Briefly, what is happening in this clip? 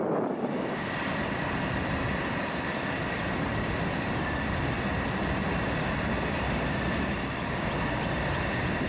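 Canadian National freight train rolling past on the rails.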